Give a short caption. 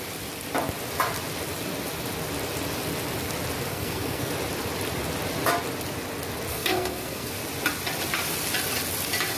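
Diced carrots, potatoes and onions sizzling as they sauté in a stainless steel pot, stirred with a spoon that clicks and scrapes against the pot's sides and bottom many times.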